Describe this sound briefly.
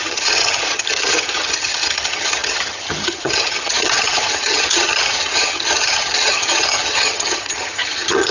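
Old hand brace with a 1-inch bit boring through a wooden board.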